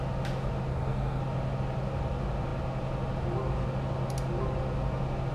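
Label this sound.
computer keyboard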